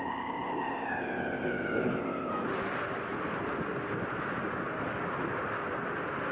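A siren-like wail that rises, then slowly falls and cuts off about two and a half seconds in, over a steady background rush.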